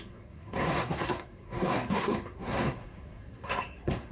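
Round file rasping across the cutter teeth of a chainsaw chain, several hand strokes about a second apart, with one sharp click near the end.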